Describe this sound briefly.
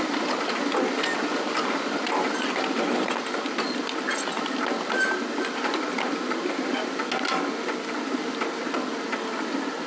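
A ridable 7.5-inch gauge model train running along the track: a steady mechanical rattle from the running gear, broken by irregular sharp clicks and knocks from the wheels on the rails.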